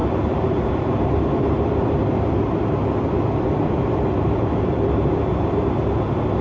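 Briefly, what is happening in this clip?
Steady cabin noise inside an Embraer E190 jet airliner in flight: its turbofan engines and the rush of air over the fuselage, a deep even rumble with a faint high steady whine on top.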